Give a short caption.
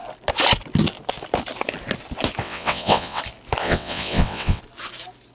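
Clear plastic shrink wrap being torn and crinkled off a cardboard trading card box.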